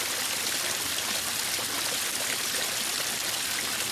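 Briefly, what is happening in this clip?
Garden pond water feature running, a steady trickling and splashing of water.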